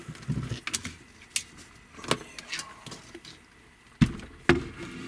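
Handling of the plastic battery-kit parts and cables on a wooden workbench: a scatter of small clicks and knocks, with two louder knocks about half a second apart near the end.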